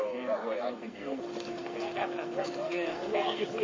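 Ground crew talking indistinctly on the flight line, with a steady hum that comes in about one and a half seconds in.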